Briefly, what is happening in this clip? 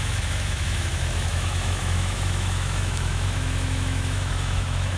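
2018 Honda CB1000R's 998 cc inline-four engine idling steadily, with no revving.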